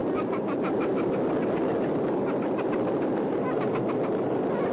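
Boeing 737 airliner's takeoff roll heard from inside the cabin: loud, steady engine and runway noise with rapid rattling clicks, cutting off suddenly near the end.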